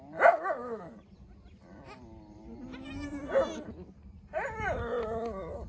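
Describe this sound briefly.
A doe goat and her newborn kids bleating again and again, each call wavering in pitch.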